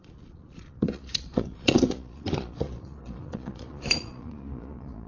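Steel rocker arms, pins and rocker shaft of a Honda K-series VTEC rocker assembly clicking and clinking together as they are handled and taken apart. The clicks are irregular, with a cluster of sharper knocks in the middle and one brief ringing metal clink about three and a half seconds in.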